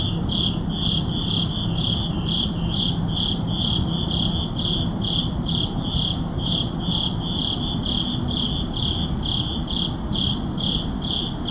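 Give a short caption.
Crickets chirping in a steady, evenly spaced rhythm that keeps on without a break, over a low steady background hum.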